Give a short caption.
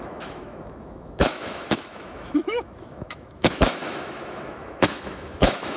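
Two consumer firework cakes, a Rebellion 25-shot and an Emerald City 16-shot, firing together.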